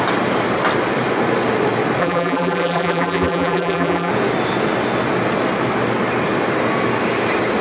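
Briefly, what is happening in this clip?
Racing powerboat's engines heard from far off as a steady, even drone that neither rises nor falls.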